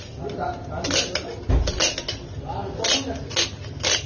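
Kitchen knife slicing a red onion, the blade knocking on the cutting surface with each cut: about five sharp knocks, roughly one a second.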